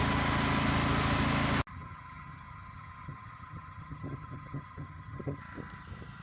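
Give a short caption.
Wheel Horse riding mower's engine running steadily at close range while it heats a muffler-mounted homemade fogger.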